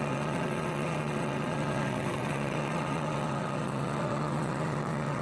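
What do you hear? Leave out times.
Cub Cadet zero-turn riding mower's engine running steadily at a constant pitch.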